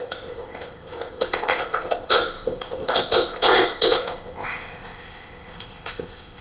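Light metallic clinks and taps of the fan pulley's plates and fittings being handled and fitted by hand on the engine. There are several sharp clinks over the first four seconds, the loudest about two and a quarter, three and a half and four seconds in, then it goes quieter.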